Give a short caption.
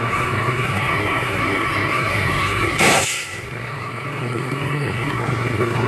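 A cleaning wand, driven by a machine that runs steadily with a high whine, is worked over the back of a refrigerator to clean its hot-side coil (condenser). Three loud, short blasts stand out.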